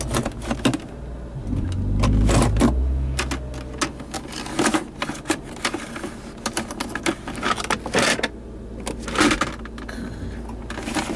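Rapid clicks and knocks of the interior trim being handled, the automatic gear selector and the centre console armrest lid, over the steady low hum of the 3.2-litre V6 idling. A louder low rumble swells briefly about one and a half seconds in.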